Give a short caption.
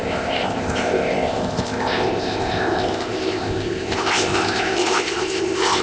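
Boat engine running steadily.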